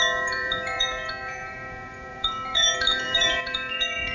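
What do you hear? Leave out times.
Koshi bamboo wind chime swung by hand, the clapper inside striking its tuned metal rods in an irregular, overlapping run of bell-like notes that ring on long after each strike.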